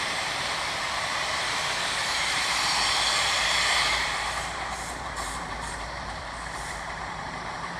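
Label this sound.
steam locomotive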